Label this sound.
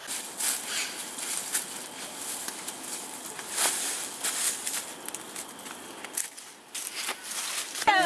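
footsteps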